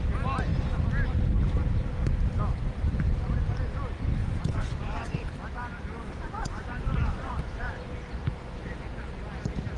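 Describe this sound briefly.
Footballs being kicked and caught in goalkeeper practice: scattered sharp thuds.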